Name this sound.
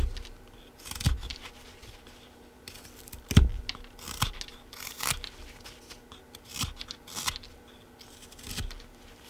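whittling knife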